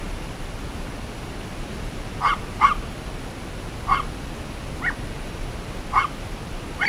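A dog barking faintly: about seven short barks, irregularly spaced a second or so apart, with a quick pair among them.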